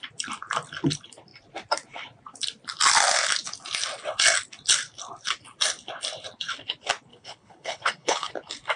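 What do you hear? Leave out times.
Close-miked eating: crisp fried fish crunching between the teeth, and wet chewing with many small mouth clicks. There are a few louder crunching bites spread through.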